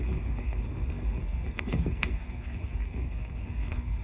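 A sheet of origami paper rustling faintly as fingers fold it over by a third and press along the crease, with a few light ticks of paper about two seconds in.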